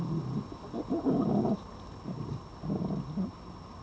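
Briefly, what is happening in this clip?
Red fox growling.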